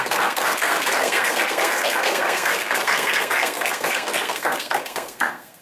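Audience applauding: many hands clapping together, starting suddenly and dying away after about five seconds, with one last clap near the end.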